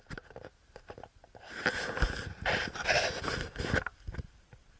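Footsteps crunching on the forest floor, then about two seconds of loud rustling and brushing as someone pushes through ferns, starting about two seconds in and stopping abruptly near the four-second mark.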